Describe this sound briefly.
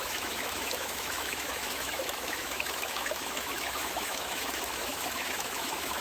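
Small shallow stream of snowmelt flowing over rocks past edges of ice, a steady even rush of running water with small trickles.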